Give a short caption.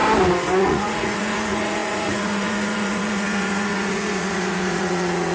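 Porsche 918 Spyder's naturally aspirated V8 running under load on a chassis dyno, pulling up through the gears: the engine note climbs slowly in pitch and drops sharply at each gear change, several times.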